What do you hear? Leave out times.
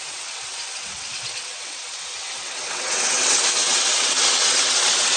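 Grated carrots sizzling in a hot metal kadai while a metal ladle stirs them.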